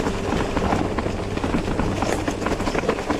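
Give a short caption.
Mountain bike ride over rough ground: wind on the microphone.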